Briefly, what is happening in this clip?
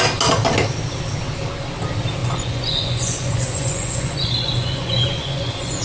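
Small birds chirping in scattered high calls over a steady low hum.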